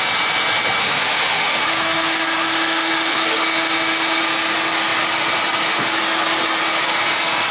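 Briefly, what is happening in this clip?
Vacuum running steadily with a constant rushing noise, its hose sucking honeybees out of a wall cavity.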